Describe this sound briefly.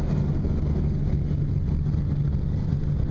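Steady rush of airflow over a glider's canopy in flight, heard inside the cockpit as an even low rumble.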